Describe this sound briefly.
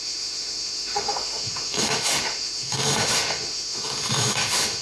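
Kitchen knife chopping spring onions on a plastic cutting board: scattered, irregular knocks.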